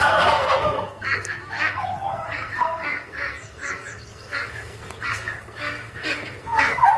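A flock of domestic ducks and other poultry calling, with many short calls in quick succession, loudest at the start and again near the end.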